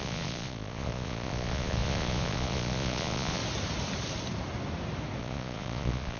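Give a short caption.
Rough sea breaking and washing over a rock breakwater, a continuous surf that swells into louder crashes several times. Wind buffets the microphone throughout.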